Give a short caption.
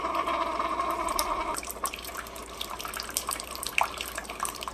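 Keurig K-Elite single-serve coffee maker brewing: a click.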